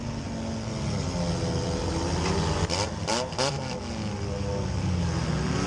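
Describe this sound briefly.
A compact demolition derby car's engine revving up and down as it is driven hard, heard from inside the stripped cabin, with sharp metallic bangs and knocks in several short clusters.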